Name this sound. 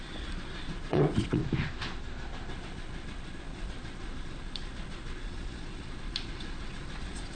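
spray can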